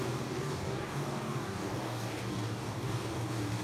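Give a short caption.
Winged dirt-track sprint cars racing around the oval, their V8 engines running continuously and swelling a little as the cars come round.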